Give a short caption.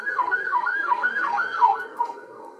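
Police car siren.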